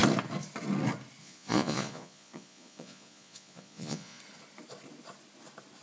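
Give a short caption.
Handling sounds from a small metal RC nitro engine being held and turned on a wooden workbench while a screw is driven into it with a long hex driver.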